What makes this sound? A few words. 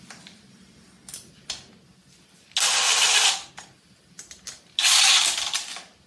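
ratchet wrench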